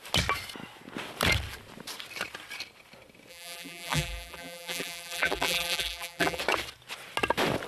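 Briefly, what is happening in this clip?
Firewood being chopped.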